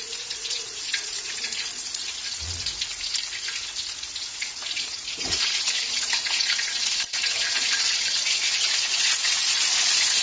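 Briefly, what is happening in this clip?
Chicken pieces deep-frying in hot oil in a wok.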